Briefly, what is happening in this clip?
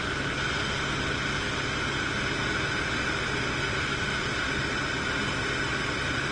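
Helicopter in cruising flight heard from inside the cabin: a steady drone of engine and rotor, a constant hiss with a few steady tones held throughout.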